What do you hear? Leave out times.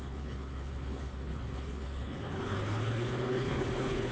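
Diamond DA40 light aircraft's piston engine and propeller running steadily.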